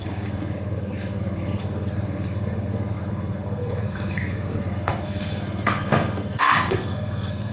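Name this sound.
ladle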